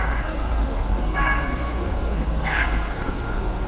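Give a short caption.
Steady high-pitched drone of insects.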